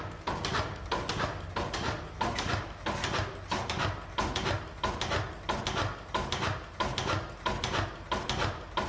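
Crossley horizontal single-cylinder gas engine running, giving an even rhythm of knocking beats at about two a second.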